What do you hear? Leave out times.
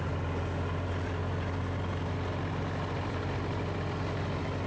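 Engines of vintage farm tractors running steadily at low speed as they pass one after another, a deep continuous engine drone.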